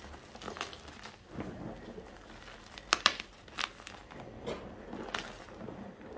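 Soft gym chalk blocks being crushed and crumbled by hand in a pile of chalk powder: irregular soft crunching and crackling, with a couple of sharper cracks a little past three seconds in.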